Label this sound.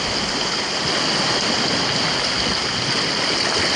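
waves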